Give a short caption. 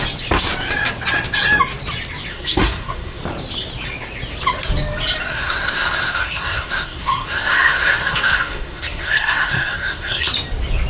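Two Amazon parrots feeding at a dish of fruit and vegetables, with scattered sharp beak clicks and knocks on the food and bowl.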